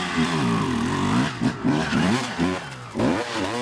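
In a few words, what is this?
dirt bike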